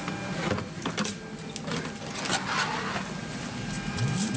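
Airliner cabin ambience during boarding: a steady hum of the aircraft's air and electrical systems, with rustling and a few light clicks as someone moves down the aisle. About four seconds in, a whine begins that rises steadily in pitch.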